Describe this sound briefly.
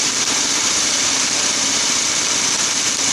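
Small gasoline engine of a Logmaster LM1 portable bandsaw mill running steadily at speed as the saw head travels along a log sawing boards, with a high whine from the band blade.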